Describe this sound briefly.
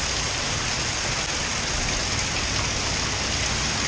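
Steady rain coming down hard, a continuous even hiss of drops.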